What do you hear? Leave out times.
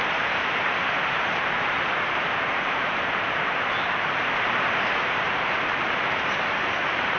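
Heavy rain pouring steadily onto leafy plants, a dense even hiss that slowly grows a little louder.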